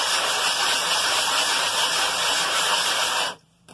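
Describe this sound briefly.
A Briggs & Stratton 5 HP flathead cylinder head scraping steadily across sticky-backed sandpaper as it is lapped by hand to get its gasket face flat.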